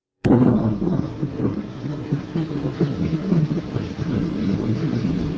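A loud, steady, low rumbling noise that cuts in abruptly less than half a second in, after a short dead gap, with a sharp click at its onset.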